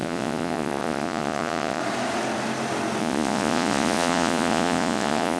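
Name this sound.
race car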